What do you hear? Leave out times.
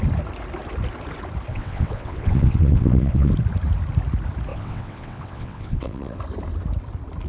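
Water lapping and trickling along a canoe hull as it moves across a lake, with wind on the microphone.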